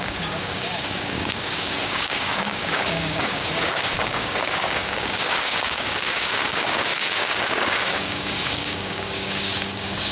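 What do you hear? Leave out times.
Footsteps swishing through tall grass, with a few sharp clicks and knocks scattered through.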